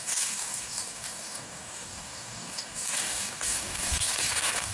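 Rustling and scraping of grass, roots and soil as a young plant is dug and pulled out of a riverbank by hand with a machete. There is one sharp scrape about a third of a second in, then a cluster of crackling scrapes in the second half, the loudest about four seconds in. A faint steady high insect tone runs underneath.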